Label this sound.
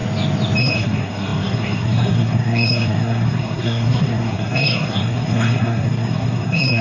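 chirping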